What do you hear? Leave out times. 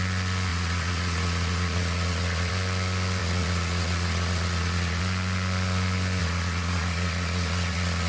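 A steady, unchanging engine drone with a continuous hiss of water spraying from hoses.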